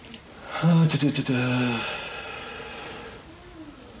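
Mostly a man's drawn-out hesitant 'uh', with a couple of faint sharp clicks just before it and a faint steady rustle after it.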